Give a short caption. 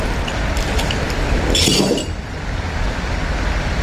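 Heavy truck's diesel engine idling with a steady low rumble.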